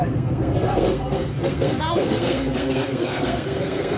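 Motorcycle engines running among a crowd of riders talking over them.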